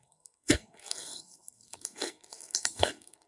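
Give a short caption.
Hands pressing and squishing glossy slime.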